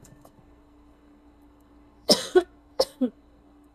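A woman coughing: one hard cough about two seconds in, then two shorter ones, set off by the sting of the guajillo chile fumes.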